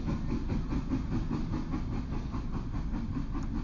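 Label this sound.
train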